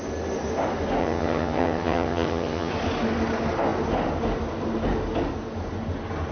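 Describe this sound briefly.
Kintetsu limited express electric train pulling out and accelerating past: the traction motors give a whine that rises in pitch as it speeds up, and the wheels click over the rail joints as the cars go by. The sound fades as the last car clears.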